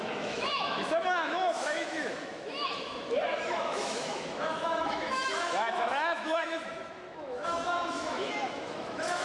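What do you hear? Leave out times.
Several voices calling out and shouting over one another, echoing in a large hall, with scattered sharp thuds of gloved punches and kicks landing.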